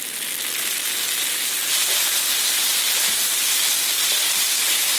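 Olive oil sizzling as it hits spaghetti on a hot griddle pan, a loud hiss that builds over the first two seconds and then holds steady.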